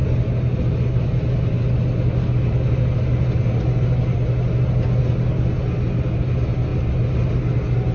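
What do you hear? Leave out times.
John Deere combine harvester running, heard from inside the cab while it unloads grain into a cart on the go: a steady mechanical drone with a strong low hum.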